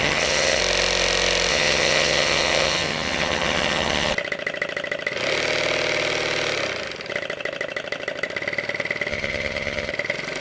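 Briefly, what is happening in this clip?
A 3D-printed single-cylinder engine model with a VTEC valve changeover, running fast on an air supply and rising and falling in speed while its exhaust valve is adjusted to set the changeover point. The running sound breaks off abruptly a few times.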